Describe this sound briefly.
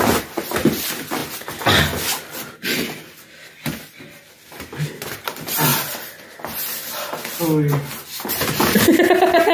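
Two people grappling on foam floor mats: scuffling and sharp slaps of bodies on the mats, mixed with voices.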